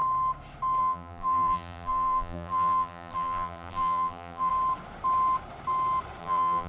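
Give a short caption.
Reversing alarm on an Autocar ACX Heil front-loader garbage truck as it backs up.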